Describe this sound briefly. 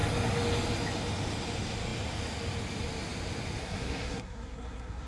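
City street traffic: cars, buses and trucks passing in a steady wash of road noise that swells and fades.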